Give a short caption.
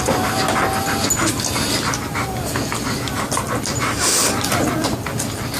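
Mother dog panting while her litter of puppies nurses, with soft clicks and rustles of the puppies at her.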